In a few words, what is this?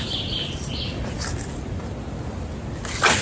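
campfire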